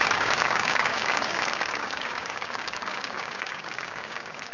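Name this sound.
applause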